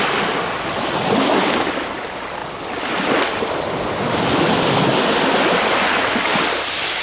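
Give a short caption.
Sea waves breaking on a shore.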